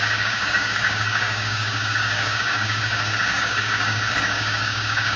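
VPI HW-16.5 record cleaning machine's platter motor running steadily with a low hum, turning a wet record while a brush spreads cleaning fluid over it, with a steady hiss.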